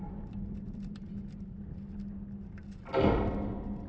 Water tower lightning rod, Polesie, Łódź, Poland - Water tower lightning rod, Polesie, ?ód?, Poland
contact mic recording made during a sound workshop in Lodz. organized by the Museum Sztuki of Lodz.
4 April